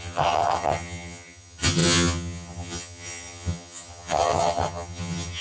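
Handling knocks around a gas furnace: a few light knocks, a heavier thud about one and a half seconds in, and another cluster of knocks a little before the end.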